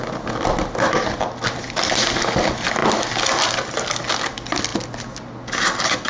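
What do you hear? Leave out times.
Trading card boxes and packs being opened and handled by hand: cardboard rustling and tearing and card packs crinkling, broken by irregular taps and clicks, with a few short quieter pauses.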